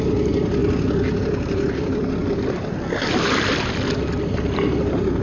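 A big cobia thrashing and splashing at the water's surface beside the boat, about a second of splashing starting some two and a half seconds in, over a steady low rumble from the boat and wind.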